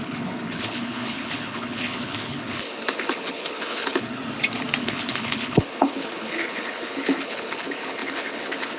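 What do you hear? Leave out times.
Tissue paper and bubble wrap rustling and crinkling as hands wrap a parcel, in many small irregular crackles.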